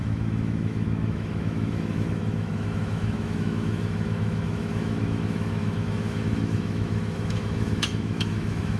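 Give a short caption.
Passenger ferry's engine running steadily, a deep even drone heard on board as the boat moves through the harbour.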